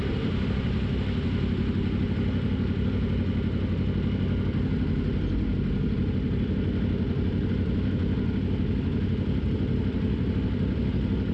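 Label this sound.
motorcycle engine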